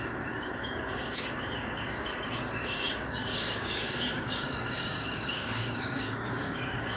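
Steady high-pitched chirring of insects in the background, over a low hum that swells slightly near the end, with a single sharp click about one and a half seconds in.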